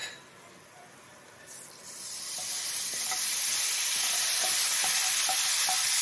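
Ground spices frying in hot oil in a nonstick pan, sizzling louder from about two seconds in as a little water goes into the oil, with a spatula scraping and tapping the pan.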